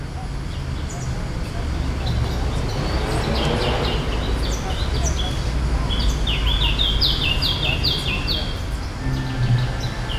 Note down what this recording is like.
Sound postcard of the streets of Palermo on the 23rd of June. This track is a composition of different recordings made on this day in the garden of the Palazzo dei Normanni, in San Giovanni degli Eremiti, in the cathedral of Palermo and in the streets of the historical center. Recorded on a Zoom H4N.